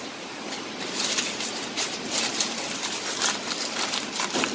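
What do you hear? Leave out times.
Steady commercial-kitchen background noise.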